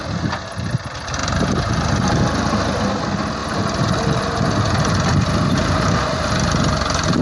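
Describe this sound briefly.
Diesel tractor engine running under load as its front-mounted blade pushes sand along a trench.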